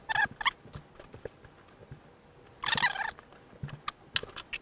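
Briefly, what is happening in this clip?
Irregular bursts of handling noise from hands working on a foam model-plane fuselage and its parts: scraping, rustling and squeaky rubbing, with a few sharp knocks.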